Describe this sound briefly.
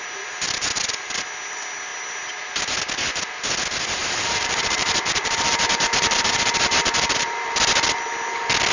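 Airbrush spraying in short, irregular hissing bursts as its trigger is pressed and released, cutting in and out many times.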